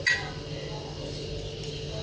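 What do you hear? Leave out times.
Knife blade clinking against a ceramic plate as it cuts a slice of soft cake.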